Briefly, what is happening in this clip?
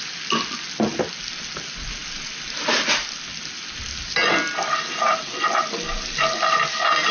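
Chopped walnuts with honey and cinnamon sizzling gently in a cast-iron skillet, toasting over low heat. A metal spoon stirs and scrapes them around the pan.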